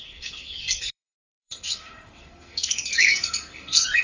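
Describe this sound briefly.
Caged African lovebirds chirping.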